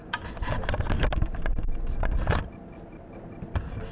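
Handling noise as the camera is moved and repositioned: a loud, irregular run of knocks, clicks and rubbing on the microphone. It starts shortly after the beginning, lasts about two seconds and then stops, over a faint clock ticking.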